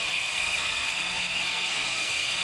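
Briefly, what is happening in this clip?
Electric angle grinder running continuously under load on stainless steel, a steady high-pitched grinding whine over a harsh hiss.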